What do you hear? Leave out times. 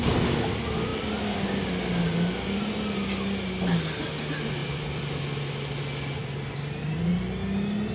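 Wright StreetLite single-deck bus heard from inside the cabin: the diesel engine note dips, climbs as it pulls and holds, with a faint high whine rising and falling with it.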